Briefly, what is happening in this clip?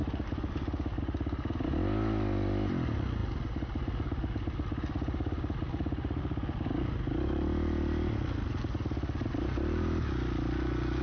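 KTM XCF350 four-stroke single-cylinder dirt bike engine, heard close up from the bike itself while trail riding, its revs rising and falling over and over as the throttle opens and closes.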